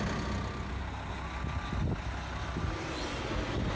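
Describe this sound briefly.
Mack dump truck's diesel engine pulling a loaded trailer, its pitch climbing and dropping again and again as the driver works up through the gears of the manual 10-speed.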